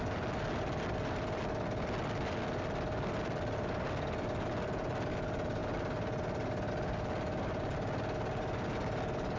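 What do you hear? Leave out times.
Outrigger boat's engine running steadily at a constant speed, loud, with one strong held tone and a rough rattle under it.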